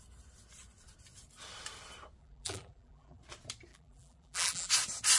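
Toothbrush bristles scrubbing dust out of a laptop cooling fan's blades and housing. Faint brushing at first, then a quick run of louder scratchy strokes near the end.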